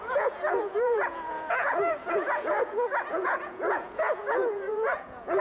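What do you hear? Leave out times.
German shepherd barking without a break in rapid, excited barks with yips and whines between them, at the decoy during protection training.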